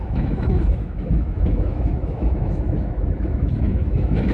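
Steady low rumble of engine and road noise inside the cab of a GAZ Gazelle van driving along a city street.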